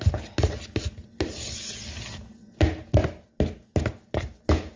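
A spoon beating pancake batter in a plastic mixing bowl, knocking and scraping against the bowl in a quick rhythm of about three strokes a second, with a brief scraping hiss about one and a half seconds in.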